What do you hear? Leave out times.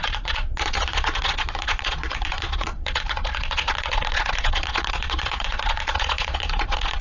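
Continuous fast typing on a plateless Grid600 mechanical keyboard with stock Gateron Yellow linear switches and GMK keycaps, its case damped by two compressed felt pieces, which gives it a deeper sound.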